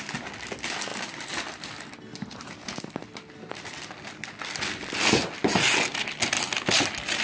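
Gift wrapping paper crinkling and rustling in irregular handfuls as a child pulls it off a cardboard toy box, louder from about four and a half seconds in.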